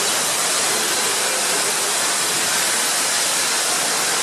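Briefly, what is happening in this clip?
High-pressure cleaner's water jet spraying onto the stone floor, a steady, unbroken hiss.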